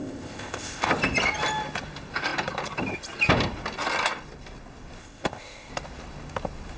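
A wooden door clattering and creaking open and shut, then a few light knocks and steps.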